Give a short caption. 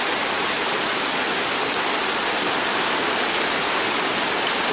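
Heavy tropical downpour: a steady, unbroken hiss of rain hitting a wet paved walkway and garden beds.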